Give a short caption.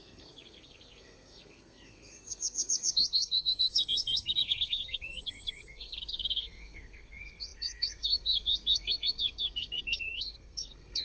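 Dawn chorus of songbirds singing over one another in fast, high trills and runs of repeated notes.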